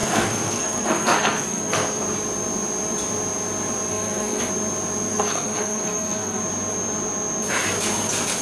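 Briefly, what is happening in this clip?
Screen printing machine running under a steady high-pitched whine and hum, with scattered clicks and knocks from the print-head carriage and from handling.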